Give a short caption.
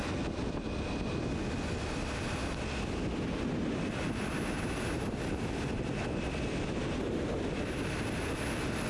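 Steady rush of wind over the microphone of a motorcycle riding at road speed, with the bike's engine and tyre noise underneath.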